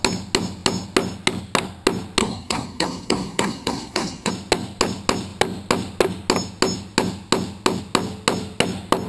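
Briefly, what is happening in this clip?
Steel claw hammer driving nails through metal H1 hurricane clips into wood framing.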